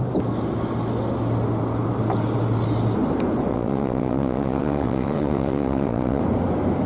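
Steady city traffic noise with a low engine hum that shifts lower partway through, a few faint high bird chirps, and a single sharp click about two seconds in.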